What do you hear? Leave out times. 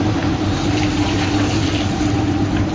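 Twin outboard motors on a center-console boat running at idle, a steady low hum.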